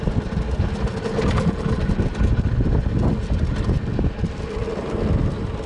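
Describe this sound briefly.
Wind buffeting the microphone, with road noise from a KTM 790 Duke converted to electric drive as it rides along.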